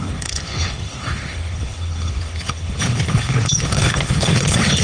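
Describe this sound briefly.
Metal fishing tackle jangling and clinking in short, irregular bursts as a Salmo wobbler's hooks are handled after a pike catch.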